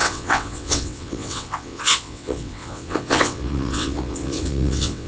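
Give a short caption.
Close-up chewing and biting of barbecued chicken, with many short sharp wet mouth clicks and crunches.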